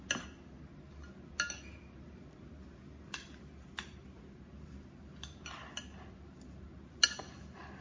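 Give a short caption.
Metal spoon clinking and scraping against a glass salad bowl as leafy greens are tossed, in irregular strokes.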